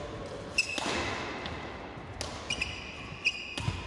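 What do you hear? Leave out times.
Badminton doubles rally in a large echoing hall: sharp racket strikes on the shuttlecock at irregular intervals and short squeaks of shoes on the court mat, with voices chatting in the background.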